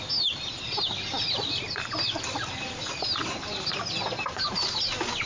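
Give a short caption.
Many small birds chirping at once: a dense run of short, high, downward-sliding chirps, with scattered faint clicks.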